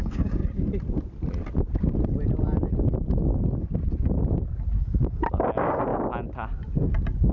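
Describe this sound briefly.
Loud, gusty low rumble of wind buffeting the microphone on an open boat on the water.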